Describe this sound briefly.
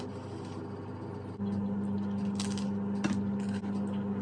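Someone eating pizza close to the microphone: chewing and crunching crust.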